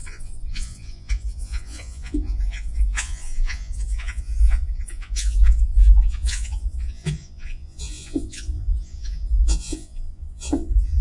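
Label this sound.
chewing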